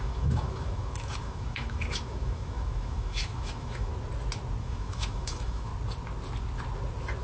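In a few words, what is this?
slime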